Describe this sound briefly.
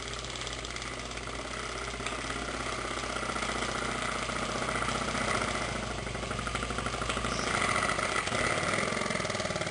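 Small steam engine running on the combustion gas of a burning, slow-burning black-powder fuel log.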